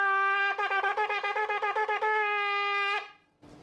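A polished Sephardic ram's-horn shofar being blown loudly. It gives a held note, then a fast run of short staccato blasts, then a held note again, which stops sharply about three seconds in.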